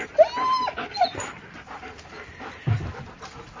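German Shepherd whining: a short, high, rising-and-falling whine about half a second in and a brief second one just after, followed by a low thump nearly three seconds in.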